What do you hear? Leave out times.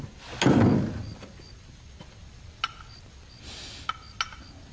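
Handling of wooden chests and small objects.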